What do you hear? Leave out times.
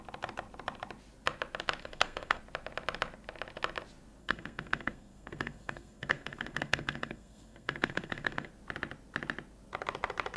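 Typing on a Tofu65 custom mechanical keyboard with lubed Yellow Milky switches, an aluminium plate and Seasalt keycaps: runs of quick keystroke clacks broken by short pauses.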